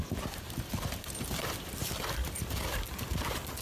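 Horse hooves striking a sand arena surface in a quick, uneven run of dull thuds as a ridden horse moves around the arena.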